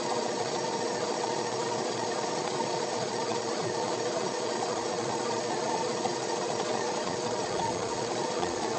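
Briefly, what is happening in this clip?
Electric stand mixer running steadily, its flat beater creaming softened butter and sugar in a metal bowl.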